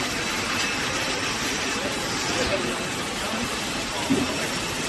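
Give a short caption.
Conveyor-belt vacuum packing machine for seafood running with a steady, even mechanical noise, with voices in the background.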